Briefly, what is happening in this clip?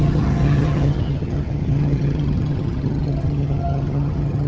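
Steady city traffic noise: an even low rumble of vehicles with no single car standing out.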